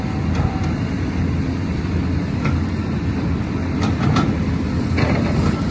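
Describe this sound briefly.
Caterpillar 320C excavator's diesel engine running steadily as it digs, with a few short clanks and knocks.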